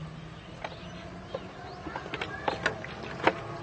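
Plastic bottle handled by hand over a basin: a string of sharp clicks and crackles, busiest about two to three and a half seconds in.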